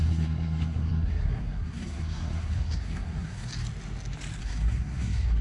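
A steady low engine hum that fades about one and a half seconds in, leaving a low rumble, with scattered light scrapes and clicks.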